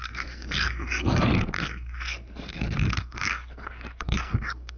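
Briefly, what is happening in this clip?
Matchbox handled close to a binaural microphone: irregular scraping and scratching with many sharp clicks and taps, stopping briefly now and then.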